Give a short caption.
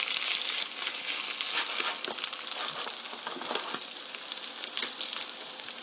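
Zucchini and ground-meat pancakes sizzling in oil in a frying pan while they are flipped, with scrapes and light knocks of a plastic slotted spatula against the pan.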